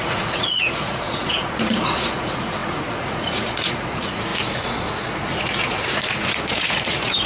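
Dry-erase marker writing on a whiteboard: short scratchy strokes with a few brief high squeaks, the strokes coming thicker near the end.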